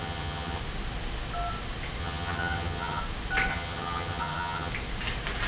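Phone keypad dialing a number: about six short touch-tone (DTMF) beeps, each two notes sounded together, spaced over roughly three seconds, followed by a few clicks near the end.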